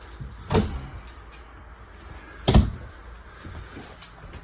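Cabinet doors being opened and shut: three knocks about two seconds apart, the middle one the loudest.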